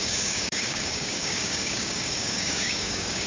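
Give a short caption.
Evening insect chorus, crickets trilling steadily at a high pitch.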